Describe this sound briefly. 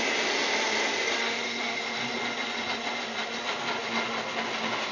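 Countertop blender grinding graham crackers.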